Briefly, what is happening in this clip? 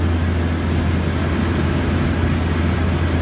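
Steady drone of a DHC-6 Twin Otter's turboprop engines and propellers, heard from inside the cabin in level flight: an unbroken deep hum with a rushing hiss above it.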